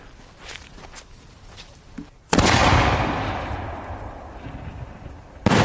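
Two loud aerial firework shell bursts about three seconds apart, each a sudden sharp bang followed by a long rolling echo that fades slowly. Before the first there are a couple of seconds of faint scattered pops.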